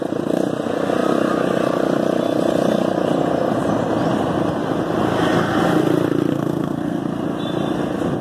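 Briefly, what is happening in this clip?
Motorcycle engine of a motorized tricycle running under way, heard from its sidecar, the pitch dropping and climbing again several times with throttle and gear changes, over steady road noise.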